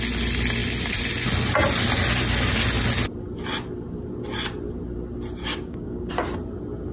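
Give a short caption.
A knife cutting zucchini on a wooden cutting board, a handful of separate knocks.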